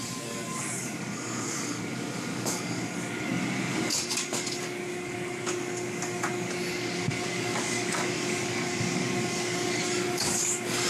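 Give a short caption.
Automatic car-wash machinery working over a car, heard from inside the car: water spray and brushes and cloth strips washing over the body, over a steady machine hum. Scattered knocks and slaps run through it.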